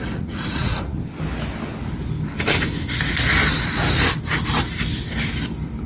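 Felt-tip marker writing on paper: faint scratching strokes in short spells, with a couple of sharper taps near the middle.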